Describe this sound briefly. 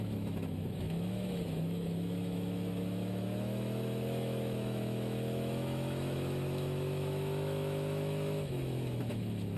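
IMCA Southern SportMod's V8 engine at racing speed, heard from on board the car. The engine note drops each time the driver lifts for a corner.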